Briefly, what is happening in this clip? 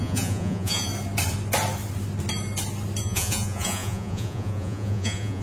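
Long knife clinking and scraping against a metal cake turntable as a chocolate sponge cake is sliced, in scattered irregular clicks, over a steady low hum.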